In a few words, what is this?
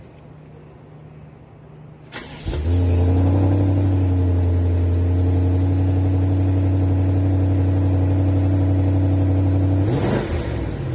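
car engine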